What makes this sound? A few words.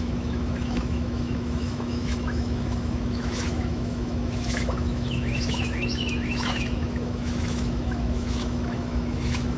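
pool water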